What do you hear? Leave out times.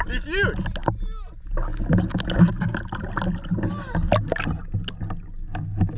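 Seawater sloshing, bubbling and splashing around an action camera at and just under the surface, full of small clicks and crackles.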